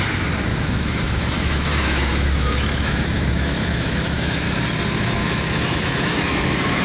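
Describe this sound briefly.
Motorcycle engine running steadily at road speed, with wind and road noise over it.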